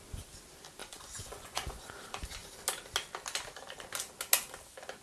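A run of light, irregular clicks and taps, like small objects being handled, with the sharpest click about four and a half seconds in.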